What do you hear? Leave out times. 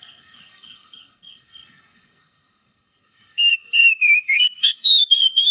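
Oriental magpie-robin singing.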